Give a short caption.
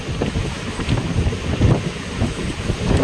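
Wind buffeting the microphone at the open door of a moving passenger train, in uneven gusts, over the low rumble of the coach running along the track.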